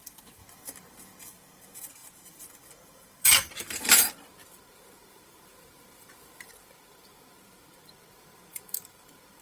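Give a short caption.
Small metal hand tools and a clear plastic windscreen piece being handled and fitted to a model car body: scattered light clicks and taps.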